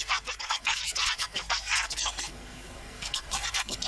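A man's voice speaking into a microphone, so badly degraded that it comes through only as a thin, harsh scratching with no low end, broken into quick syllable-like bursts, with a short stretch of steady hiss a little past the middle.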